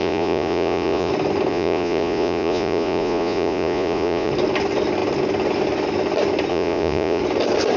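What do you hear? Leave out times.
A steady low machine hum, with a few brief knocks and rustles scattered through it.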